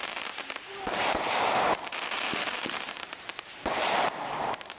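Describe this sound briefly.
Consumer aerial fireworks going off in quick succession: a rapid string of sharp pops and bangs with crackling between them.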